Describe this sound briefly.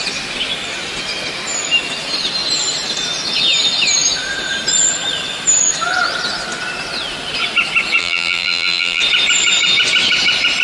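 Wild birds chirping and whistling in woodland.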